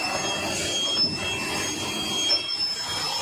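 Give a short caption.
Automatic hot-melt wrap-around labeling machine running, with bottles clattering through its star wheel and conveyor.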